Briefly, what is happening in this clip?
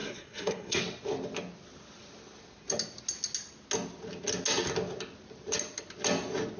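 Adjustable crescent wrench clicking and scraping on a faucet's brass retaining nut as it is snugged down in short turns, in about five separate bursts of clicks with short pauses as the wrench is reset.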